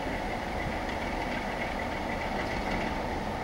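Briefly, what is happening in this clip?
BR Class 45 'Peak' diesel locomotive 45132, its Sulzer twin-bank twelve-cylinder engine running as it moves light during a run-round.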